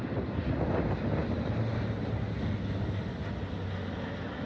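C-130 Hercules turboprops and V-22 Osprey proprotors passing overhead together, a loud steady drone of engines and propellers with a low hum that grows stronger about two seconds in.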